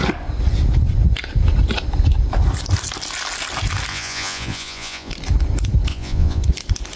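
Cardboard carton of Cadbury Shots chocolates being torn open by hand, with dull handling bumps. About two and a half seconds in, a long stretch of dense crinkling and tearing of cardboard and plastic wrappers starts. It stops shortly before the end.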